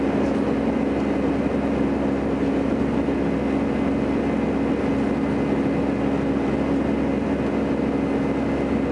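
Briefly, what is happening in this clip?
Jet engine noise inside the cabin of an Airbus A318 climbing after takeoff: a steady drone with a low hum that holds constant.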